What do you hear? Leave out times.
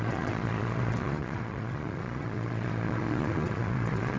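Steady drone of a car driving at freeway speed, heard from inside the cabin: continuous engine and tyre noise with a low hum.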